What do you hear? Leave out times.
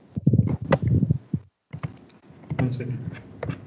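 Scattered clicks and taps, like keyboard and mouse use, mixed with faint muffled voices over a video-call line.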